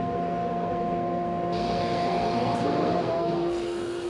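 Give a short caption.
Table saw running steadily while small wood pieces are crosscut, the blade's tone holding level with the cuts.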